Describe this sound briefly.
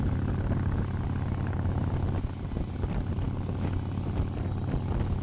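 Motorcycle engine running steadily at cruising speed while riding, with wind noise on the microphone.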